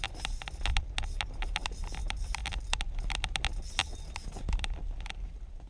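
Spinning reel clicking unevenly, several times a second, while a hooked lake trout is fought up through the ice hole, over a steady low rumble.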